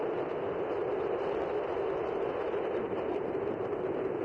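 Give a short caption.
Wind blowing steadily across the camera microphone: a loud, even rushing noise with no break.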